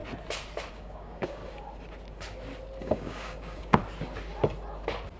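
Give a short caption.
Scattered light taps and knocks of hands folding and rolling filled pizza dough on a wooden board.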